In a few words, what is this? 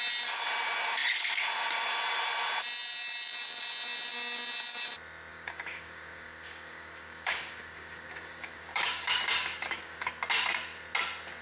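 TIG welder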